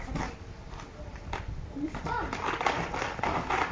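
Inline skate wheels rolling on rough concrete, with a few sharp clicks and taps from the skates in the first half and a rougher rolling hiss building toward the end.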